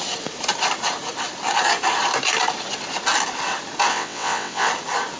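Paper flaps and pockets of a handmade junk journal being opened and handled by hand: soft, intermittent rustling and scraping of paper, with a sharper click about halfway through.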